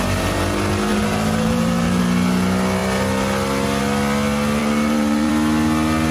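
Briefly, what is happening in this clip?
Motorcycle engine run at full throttle on a test stand.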